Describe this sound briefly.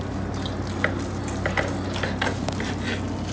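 Serrated knife sawing through a bacon-wrapped smoked meatloaf on a wooden cutting board.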